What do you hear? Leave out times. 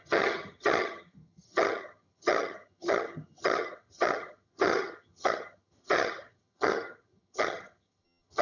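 Kitchen knife cutting through vegetables on a cutting board.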